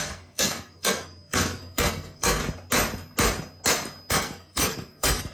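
Hammer blows on a pin punch, driving the roll pin that holds the core out of a steel X-Line running tool clamped in a vise. There are about fourteen blows at a steady two a second, each ringing briefly, and they stop near the end.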